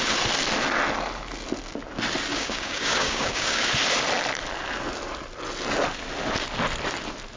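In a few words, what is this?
sponge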